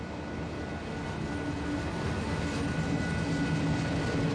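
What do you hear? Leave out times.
Freight locomotive horn sounding four blasts for the grade crossing.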